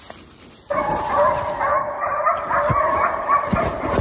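A pack of deer hounds baying together: the overlapping, wavering cries come in suddenly about half a second in and carry on, with a few light knocks over them.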